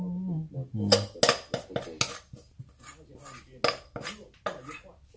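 A spoon knocking and scraping against a glass mixing bowl, scraping sticky bread dough out onto a wooden board, with about ten sharp clinks and knocks.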